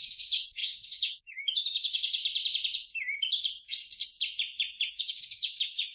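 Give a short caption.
Bird-lure recording of the 'kapas tembak' bird's noisy chattering calls.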